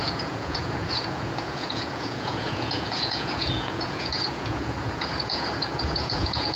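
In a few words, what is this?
stylus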